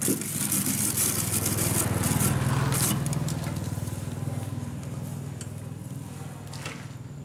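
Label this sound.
engine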